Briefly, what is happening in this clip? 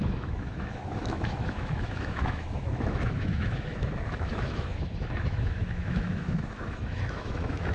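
Mountain bike riding fast over dirt singletrack, heard from a handlebar camera: wind buffeting the microphone over tyre rumble, with scattered rattles and clicks from the bike over rough ground.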